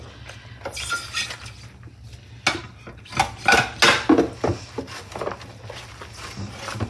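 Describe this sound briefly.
Dishwashing by hand in a soapy stainless-steel sink: rubber-gloved hands scrub ceramic plates with a sponge.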